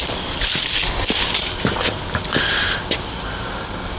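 Footsteps of a person walking backward over ground strewn with dry leaves: about five steps, a little over half a second apart, growing fainter near the end.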